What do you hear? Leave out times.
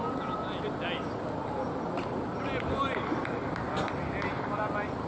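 Open-air cricket ground.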